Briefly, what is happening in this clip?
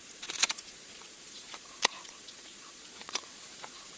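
Shiba Inu gnawing a sika deer bone: irregular sharp crunches and cracks of teeth on bone, a few of them much louder than the rest.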